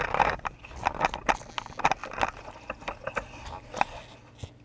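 Handling noise from a handheld camera being carried and set down on the grass: irregular knocks, clicks and rustling, with a sharper knock about four seconds in.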